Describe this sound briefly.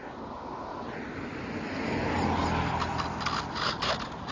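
A car coming along the road.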